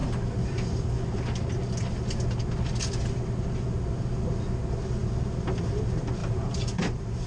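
Steady low hum inside an Amtrak Superliner passenger car standing still, with no wheel or rail noise, and a few faint ticks. One sharp knock about six and a half seconds in is the loudest sound.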